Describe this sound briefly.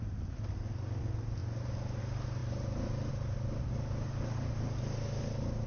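ATV engine running close to the microphone, a steady hum whose pitch rises and falls a little now and then with the throttle.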